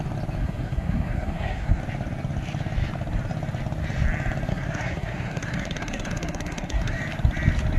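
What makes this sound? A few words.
wind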